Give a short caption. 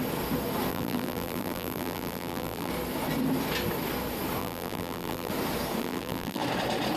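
Heavy machinery running steadily.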